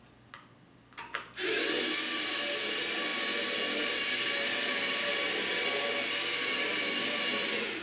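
LEGO Mindstorms NXT robot's two drive motors whining steadily as the robot drives straight across the mat. A few light clicks come first, and the motor whine starts about a second in and fades out near the end.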